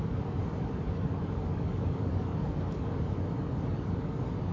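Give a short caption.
Steady cabin noise of an Airbus A320-200 in cruise, heard inside the cabin: a constant low roar of engines and airflow with a faint steady hum. The level steps up slightly a few times.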